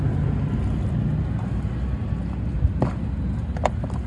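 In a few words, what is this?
rumble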